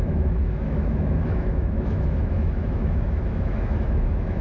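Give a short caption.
Steady low wind rumble on the microphone of a camera carried on a moving bicycle.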